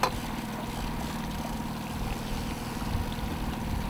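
A boat's motor running steadily, with one light click just after the start.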